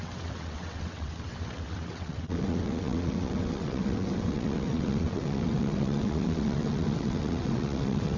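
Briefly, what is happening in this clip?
A motorboat under way.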